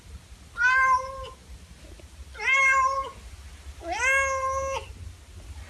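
Norwegian forest cat meowing three times, each meow drawn out for about a second and the last the longest, crying to be let outside.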